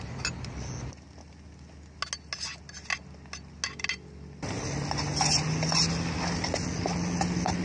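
Cooking utensil clinking and tapping against a cooking pot as garlic is stirred in, a scatter of sharp clicks. Insects chirp steadily in the background.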